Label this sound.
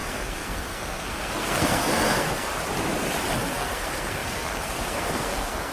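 ocean waves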